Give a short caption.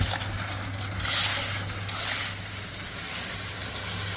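Concrete mixer's engine running steadily, while a steel trowel scrapes across wet concrete several times.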